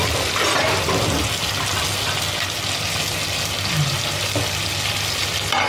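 Vegetables sizzling steadily in sesame oil in a clay pot, with a few sharp clicks. About five and a half seconds in, a stainless steel lid is set on the pot with a clank and a brief metallic ring.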